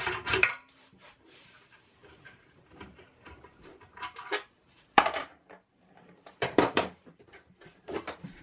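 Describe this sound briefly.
Rapid, even metallic clicking of hand tools working the pressure switch loose from an air compressor, in long runs with short breaks.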